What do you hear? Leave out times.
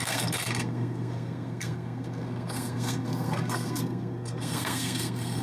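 Hands handling a hanging lattice of wrapped strips: intermittent rubbing, rustling and light clicks.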